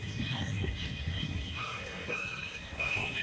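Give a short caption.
Zebu cattle licking and chewing salt at close range: soft low crunching and rustling with a few clicks.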